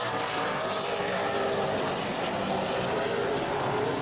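Pack of super late model stock cars racing on an oval, several V8 engines running hard at once, their pitches shifting slightly as the cars pass.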